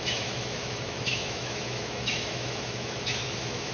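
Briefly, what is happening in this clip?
Presstek Dimension 225 computer-to-plate unit running as an imaged plate feeds out onto its output rack.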